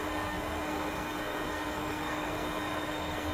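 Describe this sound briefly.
Hot air rework station blowing steadily, a hiss with a low hum running under it, as it heats the flux and solder on a CPU's bridge pads.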